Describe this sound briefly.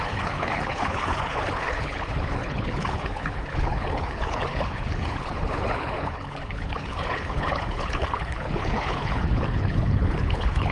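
Small lake waves lapping and splashing against shoreline rocks, with wind rumbling on the microphone.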